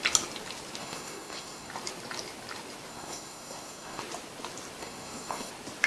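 Pembroke Welsh corgi licking peanut butter off a metal spoon: faint wet smacking and tongue clicks throughout, with two louder clicks about half a second in and near the end.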